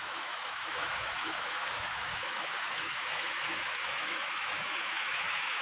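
River water rushing steadily, an even hiss with no breaks.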